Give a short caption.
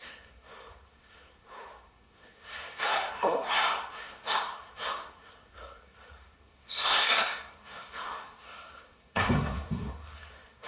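A man breathing hard and fast through a kettlebell double half-snatch set, with short rapid breaths and a few louder gasping exhales.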